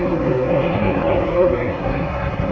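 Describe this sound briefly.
Large container ship under way, its engines and machinery giving a steady low rumble with two steady humming tones over it.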